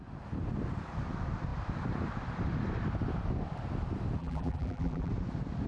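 Steady wind noise buffeting the microphone over a vehicle's running noise, fading in over the first half second.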